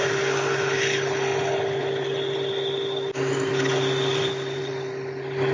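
Boxford metal lathe running steadily while a 6.7 mm twist drill bores the tapping hole for an M8 thread into a spinning aluminium bar. A brief high whine comes from the cut near the end.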